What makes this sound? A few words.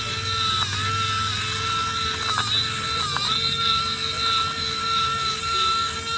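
electric motor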